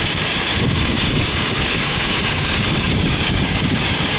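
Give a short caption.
Eurocopter EC135 helicopter's twin turboshaft engines running during start-up, a high turbine whine over a loud steady hiss.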